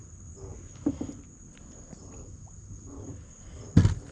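Insects trilling steadily in one high thin tone, with a single sharp knock about three and a half seconds in and faint handling rustle.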